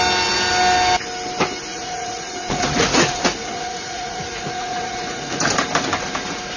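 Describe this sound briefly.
Steady machine hum with several held tones, the running noise inside an MC-130J's cargo hold.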